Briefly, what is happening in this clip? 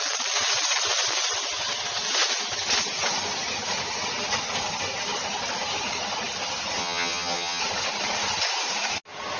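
Shredded cabbage and carrot sizzling in hot oil in a frying pan.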